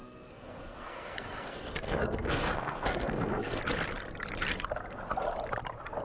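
Rushing, splashing water over a low rumble, growing louder about two seconds in.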